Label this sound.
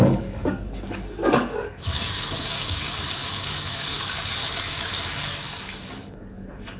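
knife chopping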